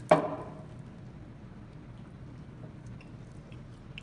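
A single sharp knock with a short ringing tail, about a third of a second in. A low steady room hum follows, with a few faint small clicks.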